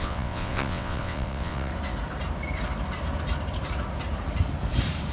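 Freight train rolling past below: loaded gondolas and coil cars running by with a steady low rumble and scattered clicks of wheels on the rails.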